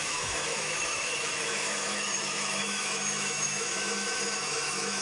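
Stand mixer motor running steadily, its whisk beating egg whites in a steel bowl as they begin to turn from liquid to foam.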